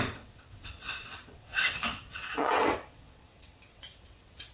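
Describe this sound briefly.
Hand screwdriver and small screws clicking and scraping on a mini mill's metal belt cover as the cover is screwed back on. It comes as scattered short metallic clicks and rattles with quiet gaps between them.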